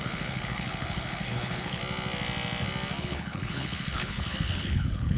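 Small engine running steadily at a constant speed with a buzzing drone, swelling briefly near the end.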